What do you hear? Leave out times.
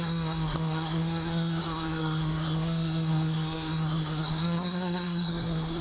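Quadcopter's electric motors and propellers whirring steadily close to its own camera, the pitch wavering slightly as the drone holds and adjusts its flight.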